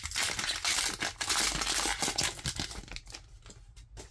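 Foil wrapper of a Pokémon trading card booster pack crinkling and tearing as it is ripped open and crumpled in the hands. The crackling fades after about three seconds to a few faint rustles.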